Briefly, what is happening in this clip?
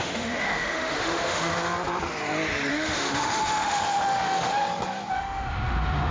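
BMW E46 drift car engine revving hard, its pitch repeatedly climbing and dropping through the slides, with tyres squealing and skidding on tarmac.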